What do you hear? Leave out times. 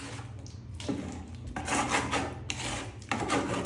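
A metal notched trowel scraping and combing tile adhesive across the back of a ceramic floor tile in a series of short strokes, back-buttering it before it is laid.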